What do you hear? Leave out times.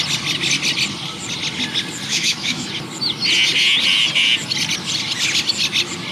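Small birds chirping and twittering.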